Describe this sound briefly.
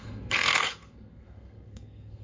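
Cordless drill driving screws into weathered wooden boards.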